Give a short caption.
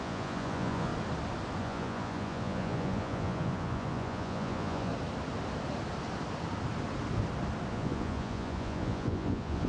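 Steady wind rushing over the microphone, an even hiss and rumble with no clear strikes in it.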